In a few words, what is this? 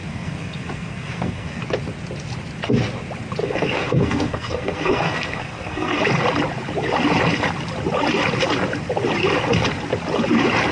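water lapping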